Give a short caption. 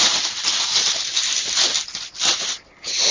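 Packing paper rustling and crinkling as it is handled around a new trainer.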